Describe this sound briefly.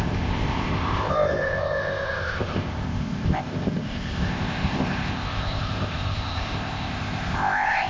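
Golf cart driving along: a steady low rumble of the cart and wind buffeting the microphone.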